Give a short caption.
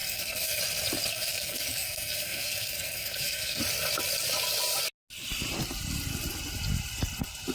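Chopped onions sizzling as they fry in hot oil, an even hiss.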